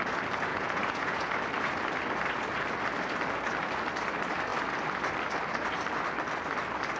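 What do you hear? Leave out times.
An audience applauding.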